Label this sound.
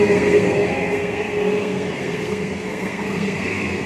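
electric train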